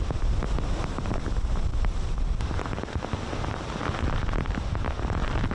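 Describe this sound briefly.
Typhoon wind buffeting the microphone in heavy gusts, with breaking surf and driving rain beneath it. The mix shifts suddenly a few times as the footage cuts between shots.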